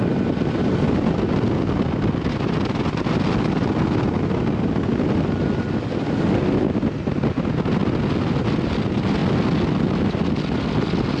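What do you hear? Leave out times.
Motorboat running at speed across a lake: a loud, steady rush of wind on the microphone with the boat's engine running underneath.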